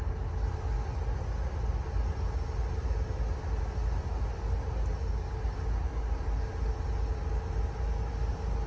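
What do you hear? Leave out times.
A moving Union Pacific diesel locomotive heard from a car driving alongside it: a steady, loud low rumble, mixed with the car's own road noise.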